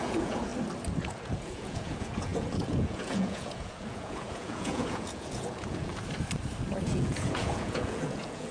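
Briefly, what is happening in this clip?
Wind on the microphone and water moving around an open boat, with scattered knocks and scrapes as halibut are filleted with a knife and handled on the boat's metal fish-cleaning table.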